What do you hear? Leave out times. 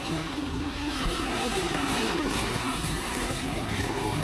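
Light propeller aircraft's piston engine droning on landing approach, its tones drifting slowly in pitch and growing louder as it comes in.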